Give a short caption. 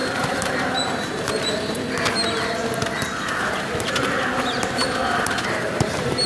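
Footballs being kicked on a dirt training pitch: a series of short, sharp thuds.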